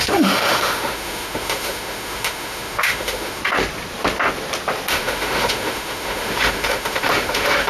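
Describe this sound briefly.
Irregular clicks, taps and knocks of plastic and metal parts as a window air conditioner's mounting panel is handled and fitted into the window frame.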